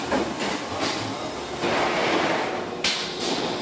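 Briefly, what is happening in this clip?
Industrial plastics-processing machinery running: a steady hiss with irregular sharp knocks and clanks.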